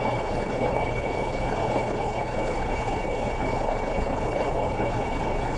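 Steady, loud drone of an aircraft's engines heard from inside the cabin, with a constant high-pitched whine over a dense rushing roar.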